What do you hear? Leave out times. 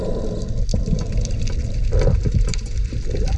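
Water sloshing and gurgling, heard muffled from a camera underwater, with a low rumble and scattered clicks and knocks throughout.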